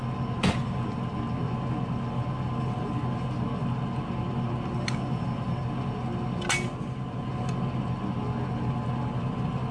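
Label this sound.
steel bar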